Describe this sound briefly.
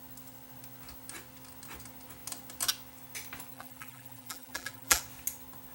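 Scattered small clicks and taps of metal and plastic parts being handled as a cassette deck mechanism is taken apart by hand and its screws are removed.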